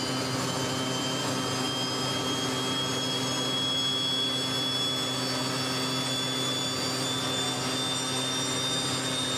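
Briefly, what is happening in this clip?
Homemade turbocharger-based jet engine running loudly, a steady roar with a high turbine whine on top.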